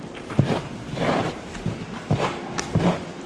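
Hand stall scraper pulled in short strokes across sawdust-bedded cow cubicles, each pull a rough scrape ending in a knock, about one every half second to second.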